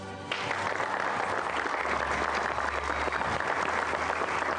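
An audience applauding, starting abruptly about half a second in and continuing steadily.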